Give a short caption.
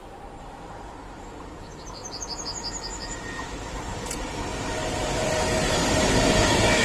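ICE high-speed electric train approaching and passing at speed.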